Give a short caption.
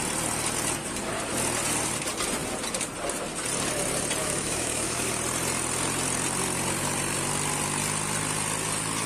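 Diesel farm tractor engines running as the tractors drive along.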